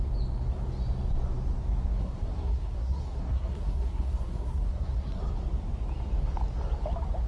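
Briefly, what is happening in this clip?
River water sloshing and splashing over a steady low rumble, with scattered light knocks, as of someone wading in a shallow river.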